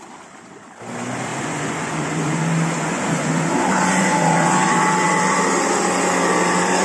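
Lada Niva's engine revving up about half a second in and held at high, steady revs under load for several seconds as the car works through an off-road obstacle, then easing off near the end.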